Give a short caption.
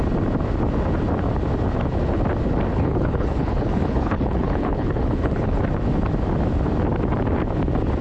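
A bass boat's outboard motor idles with a steady low hum.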